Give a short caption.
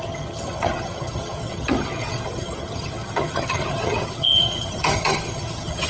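A spoon stirring macaroni in a metal stockpot, knocking sharply against the pot several times.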